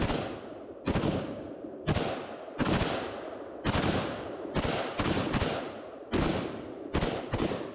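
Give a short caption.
Semi-automatic fire from a 7.62x39 AK-pattern gun.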